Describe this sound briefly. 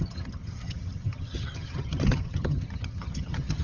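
Wind buffeting the microphone and water slapping against a fishing boat's hull, in uneven gusts, with a faint steady low hum underneath and occasional small knocks.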